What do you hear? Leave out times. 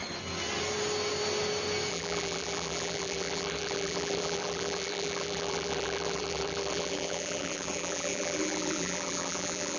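Homemade table saw running and cutting plywood as the workpiece is pushed through the blade.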